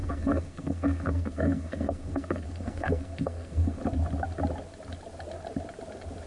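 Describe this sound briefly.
Underwater sound picked up by a camera mounted on a speargun: a low rumble and a steady hum with scattered clicks and knocks.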